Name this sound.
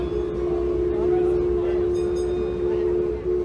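steam whistle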